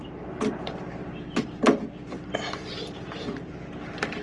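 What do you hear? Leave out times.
A hand ratchet pipe cutter clicks in a quick run of sharp strokes as it cuts through blue plastic water line.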